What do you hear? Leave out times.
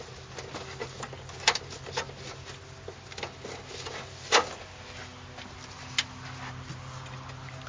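Scattered light clicks and taps from a car's hood release cable being worked by hand through the front end behind the radiator, over a steady low hum.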